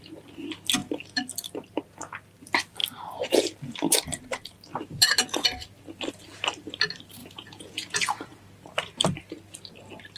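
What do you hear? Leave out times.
A person eating close to the microphone: wet chewing and mouth clicks.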